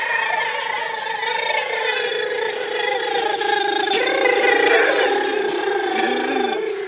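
A long, high-pitched cry held by children's voices for about seven and a half seconds, wavering slightly and sagging in pitch in its second half before cutting off near the end.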